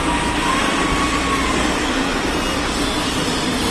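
Steady outdoor background noise, an even rush with no clear strokes or rhythm, with a faint thin whistle that rises and falls in the first two seconds.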